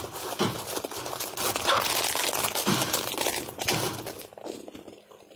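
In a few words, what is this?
crunching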